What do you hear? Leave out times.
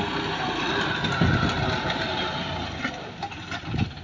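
A John Deere tractor's diesel engine running under load as it drags a disc plough through dry ground.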